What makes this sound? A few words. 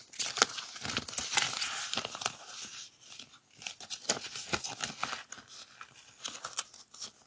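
plastic packaging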